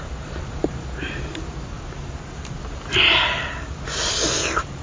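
A man eating langsat fruit draws two loud, sharp breaths through his nose and mouth, about three and four seconds in. Before them come faint clicks from the fruit being peeled.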